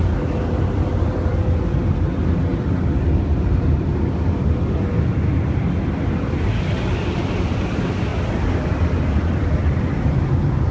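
Small plane's engine and rushing air heard from inside the cabin, a steady drone with a brighter hiss swelling for a couple of seconds past the middle.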